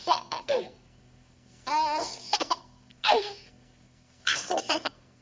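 A baby giggling and laughing in about five short bursts, with gliding, squealing pitch and quiet gaps between them, over a faint steady low hum.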